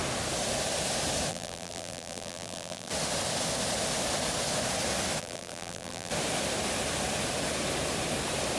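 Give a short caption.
Storm-swollen river in flood, brown water rushing through rapids in a steady, dense roar of turbulent water.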